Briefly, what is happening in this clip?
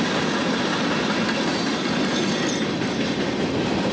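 Freight cars of a long train rolling past close by: covered hoppers, gondolas and tank cars clattering over the rail joints, with bouts of wheel squeal.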